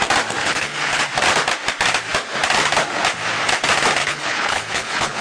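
A string of firecrackers going off in a rapid, continuous run of sharp cracks and bangs.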